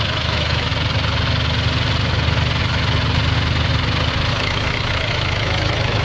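Vintage grey Ferguson tractor's engine running steadily at low revs, close by, as the tractor drives slowly past.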